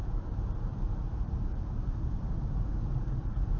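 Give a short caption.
Steady low rumble of road and engine noise picked up by a dashcam inside a moving car.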